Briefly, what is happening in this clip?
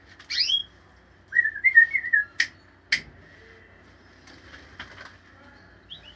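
Small cage birds in a flight aviary.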